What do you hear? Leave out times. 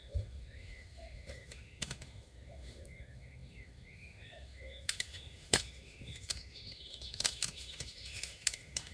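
Birds singing in woodland, in several spells, over scattered short clicks and knocks as a metal mess kit is handled.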